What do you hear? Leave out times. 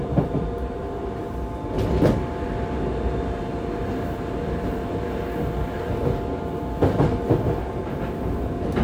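Yokohama Municipal Subway Blue Line 3000A-series train running: a steady rumble with a few level hum tones, broken by wheel knocks over rail joints.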